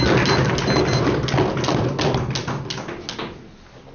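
Audience applause given by knocking and tapping on desks: a dense, irregular patter of thuds and taps that thins out and fades in the last second.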